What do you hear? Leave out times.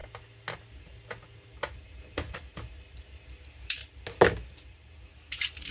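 Small metal screws clicking and rattling in a plastic compartment organizer box, with hand tools picked up and set down on a cutting mat: a string of irregular clicks and taps.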